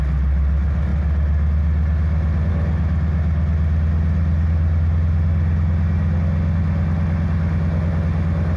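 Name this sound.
aircraft engine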